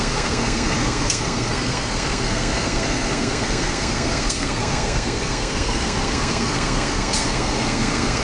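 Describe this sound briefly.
Passenger train standing at the platform with its diesel-electric locomotive idling: a steady low rumble, with short high ticks now and then.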